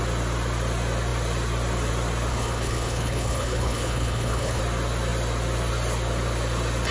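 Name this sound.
welding electrode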